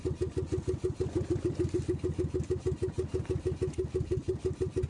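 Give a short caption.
Small inboard engine of a motorized outrigger boat (bangka) running steadily.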